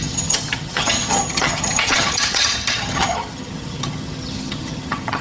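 Hydraulic floor jack being rolled into place and raised under a car's rear suspension knuckle: a run of sharp metallic clicks and clanks for the first three seconds or so, then quieter.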